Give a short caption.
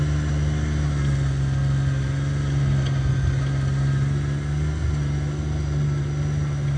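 Subcompact tractor engine running steadily under load while it drives a rear-mounted PTO rotary tiller through sod, gradually growing fainter as the tractor moves away.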